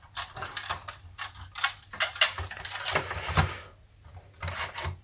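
Hard plastic parts of a Bigtrak toy clicking and knocking together as its gearbox-and-wheel assembly is handled and pressed into the plastic case. There is a dense run of irregular clicks for about four seconds, then it goes quieter with a few more clicks.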